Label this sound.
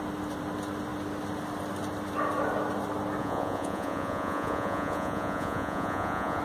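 puppy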